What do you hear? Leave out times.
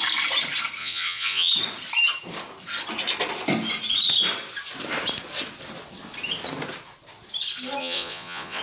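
Small caged songbirds chirping and fluttering their wings, with a few sharp knocks from the wire cage being handled.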